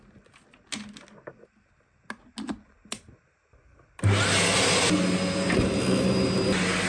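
A few sharp clicks and knocks from handling, then, about halfway through, the Dyson DC04 upright vacuum cleaner's motor switches on suddenly and runs steadily at full power with a hum and a high whine.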